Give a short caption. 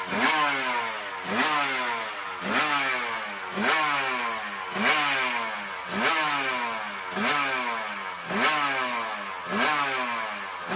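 Suzuki RGV Gamma 500's V4 two-stroke engine, revved on the stand.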